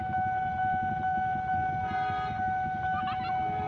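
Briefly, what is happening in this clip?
Railway level-crossing warning alarm sounding one steady high tone over idling motorcycle traffic.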